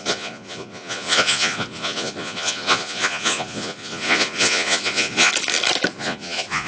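Stiff clear plastic blister packaging of a toy crinkling and crackling as hands pry and twist it open: a dense, irregular run of sharp crackles, busiest in the second half.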